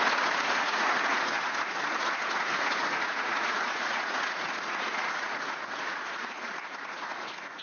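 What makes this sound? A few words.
applause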